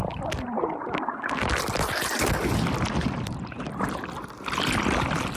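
Churning, bubbling water and splashing against a camera moving underwater and at the surface of a swimming pool, muffled as it is heard through the water, easing briefly a little past the middle.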